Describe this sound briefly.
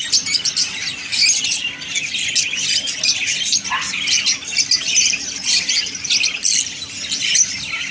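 A crowd of caged budgerigars and lovebirds chirping together in a dense, continuous chatter, with a steady low hum underneath.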